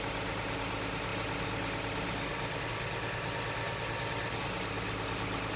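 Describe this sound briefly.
An FMTV truck's diesel engine running steadily at a raised hand-throttle idle with the PTO engaged, driving the winch as it reels its cable in, heard from inside the cab.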